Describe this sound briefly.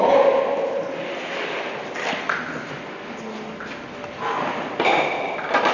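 A stock (Eisstock) sliding over the hall's asphalt court with a rushing scrape.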